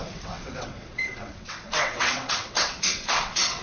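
A run of sharp hand claps, about four a second, growing louder over the last two seconds, with a short high beep just before them.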